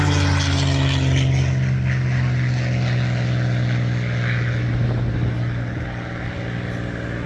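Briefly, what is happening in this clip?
P-51 Mustang's V-12 piston engine and propeller, loud as the aircraft passes during an airshow display.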